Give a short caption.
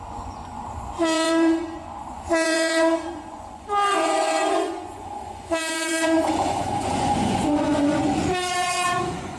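Air horns of an Indian Railways electric locomotive pair, a WAP7 hauling an old WAP4, sounding a series of blasts.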